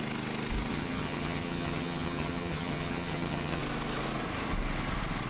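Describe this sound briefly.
Gasoline-engine portable band sawmill running as its blade cuts lengthwise through a log, an engine drone under a dense cutting hiss.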